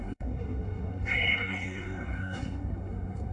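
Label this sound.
cat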